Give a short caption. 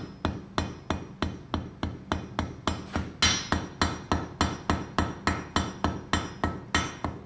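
Blacksmith's hammer forging a loop from 3 mm wire on the anvil.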